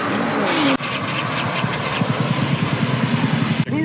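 Motor scooter engine running with a rapid, even firing pulse from about a second in, just restarted after breaking down and refusing to start.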